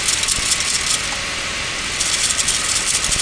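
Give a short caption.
Plastic 5x5 puzzle cube being turned by hand.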